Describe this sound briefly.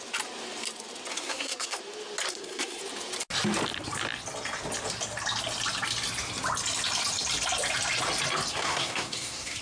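Hands working the upper radiator hose off the radiator of a 1996 Mustang GT: irregular knocks and clatter of rubber, plastic and metal, over a steady noise that resembles coolant running out.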